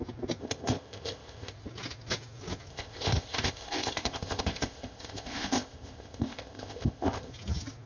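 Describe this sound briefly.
A cardboard TV shipping box and its packing being handled and opened.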